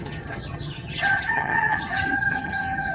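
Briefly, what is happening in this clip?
A rooster crowing.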